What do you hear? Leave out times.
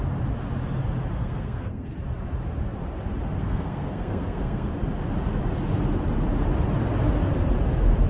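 Road traffic with the engines of cars and buses passing, a steady rumble that swells and fades as vehicles go by.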